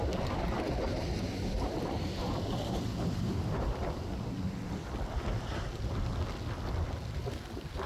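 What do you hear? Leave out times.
Gusty hurricane wind buffeting the microphone, with a loud, uneven low rumble and rain falling.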